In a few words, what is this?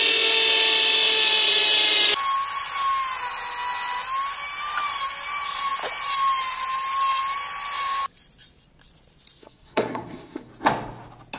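rotary tool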